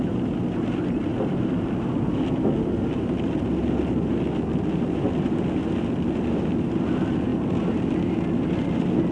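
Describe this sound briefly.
Steady drone of a moving car, engine and tyres on a wet road, heard from inside the cabin.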